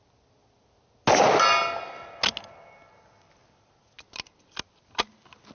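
A single blast from a Greener GP 12-gauge Martini-action single-shot shotgun, followed by a metallic ringing from the struck steel gong that fades over about a second and a half. A sharp click follows as the lever drops the breech open, then a few lighter metallic clicks as a fresh shell goes in and the action closes.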